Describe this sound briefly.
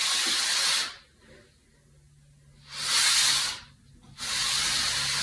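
Plastic exercise sliders rubbing across carpet as the feet are slid out and drawn back.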